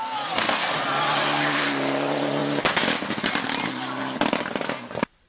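A 4x4 rally car driven hard on a gravel stage, its engine held at high revs as it passes. There are sharp cracks around two and a half and four and a half seconds in.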